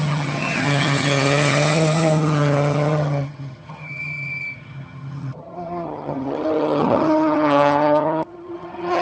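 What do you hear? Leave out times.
Race cars' engines revving hard up a hillclimb course, their pitch climbing and dropping with each gear change. Several cars are heard in turn, with abrupt cuts between them.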